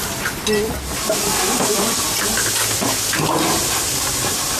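Indistinct background voices with a few light knocks and clatters, as of dishes and utensils.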